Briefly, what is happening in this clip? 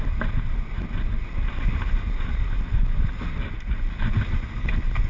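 Mountain bike descending a dirt and gravel trail at speed: wind buffeting the handlebar camera's microphone over tyre rumble, with scattered clicks and clatter from bumps in the track.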